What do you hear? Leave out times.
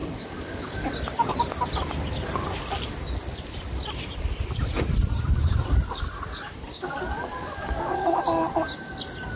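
Domestic hens clucking on and off as they feed, in short repeated calls that come in clusters. A few low muffled bumps.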